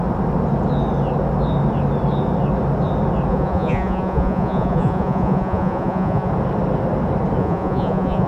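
Small birds chirping outdoors in short, high, falling notes, with a quick run of chirps near the end, over a steady background hum.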